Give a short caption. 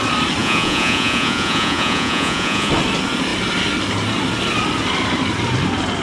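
Steady machinery noise of a rotary milking parlour with its vacuum and milking equipment running, and a few faint whines over the noise.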